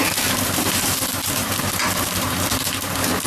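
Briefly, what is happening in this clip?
Corn fried rice sizzling steadily in a nonstick frying pan.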